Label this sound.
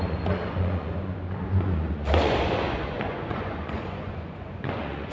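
footsteps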